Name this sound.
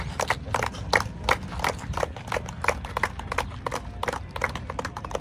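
handclapping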